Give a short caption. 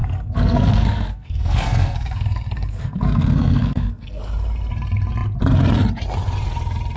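A designed werelion creature voice.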